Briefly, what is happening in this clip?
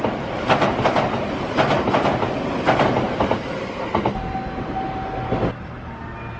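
Limited express Kuroshio electric train passing through the station at speed, its wheels beating over the rail joints in a quick, uneven series of clacks.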